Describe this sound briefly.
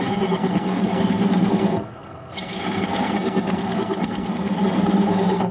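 Wood lathe running while a turning tool cuts into the bottom of a spinning hard cherry plum bowl blank to form the tenon. The tool scrapes and cuts in several long passes with short pauses between them.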